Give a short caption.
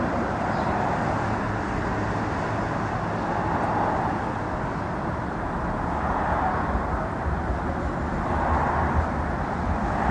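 Steady outdoor rumble of road traffic.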